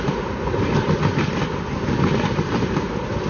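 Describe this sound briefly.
Passenger express train running past at speed: a steady rumble of coaches with clickety-clack of wheels over the rail joints.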